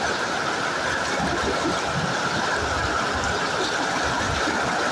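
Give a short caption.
Fast-flowing river water rushing steadily over rocks.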